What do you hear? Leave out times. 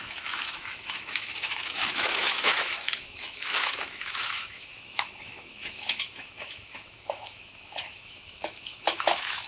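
Crinkling and rustling of hands handling food and cooking gear, with many scattered sharp clicks and crackles.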